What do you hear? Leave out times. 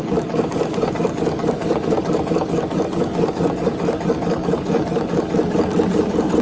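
Domestic Bernina sewing machine stitching continuously in free-motion ruler quilting.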